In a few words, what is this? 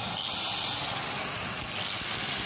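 angle grinder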